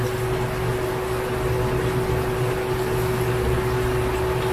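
Steady low electrical or appliance hum with a faint steady tone above it, and one faint click near the end.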